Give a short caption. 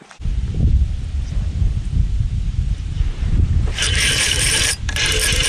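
Spinning reel being cranked.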